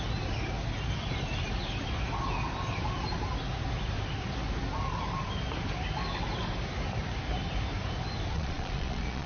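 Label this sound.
animal calls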